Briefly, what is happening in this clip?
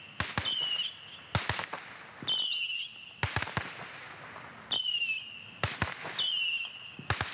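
Black Cat Missile Base 100-shot firework battery firing its small missiles in quick succession.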